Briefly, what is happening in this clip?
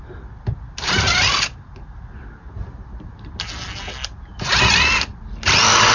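Cordless drill boring a hole down through a wooden wall plate, run in about seven short bursts with pauses between them, its motor pitch rising and falling with each trigger pull.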